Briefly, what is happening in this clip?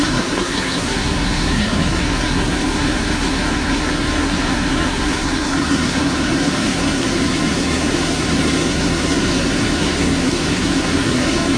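Audi A6 Allroad's 3.2 FSI V6 (AUK) petrol engine running steadily, heard from under the car.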